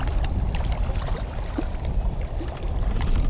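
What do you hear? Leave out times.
Wind buffeting the camera microphone with a loud, steady low rumble.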